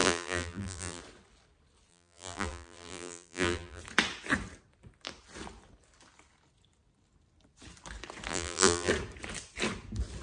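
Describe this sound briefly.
Hands squishing, poking and stretching a large blob of glossy slime, making wet, sticky crackling and popping.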